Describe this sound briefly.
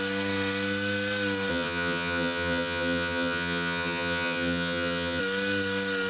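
Random orbital sander running steadily while sanding body filler on the bare steel of a car's engine bay.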